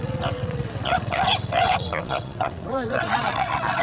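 Small pig grunting and squealing as it is handled, with a short call about half a second in and wavering calls around three seconds in.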